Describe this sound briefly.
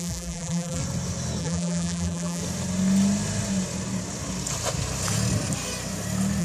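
Jeep Wrangler engine running at low revs as it crawls over boulders, swelling in short bursts of throttle several times, with a few knocks.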